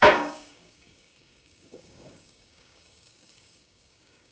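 Olive oil sprayed onto a skewered chicken over a charcoal grill: a faint steady sizzle and hiss, after one loud, short, sudden sound about a quarter second in.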